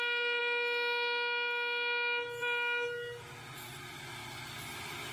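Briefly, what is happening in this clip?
Diesel locomotive sounding its horn as it approaches.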